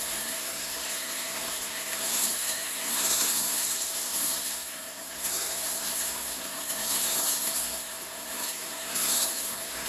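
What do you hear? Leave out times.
Bagless upright vacuum cleaner running with its hose wand, with a steady motor whine, sucking up small crunchy debris.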